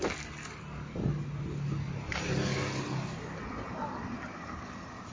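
Street traffic: a car engine hum rises and passes, swelling about two and a half seconds in and then fading, with a few sharp clicks near the start.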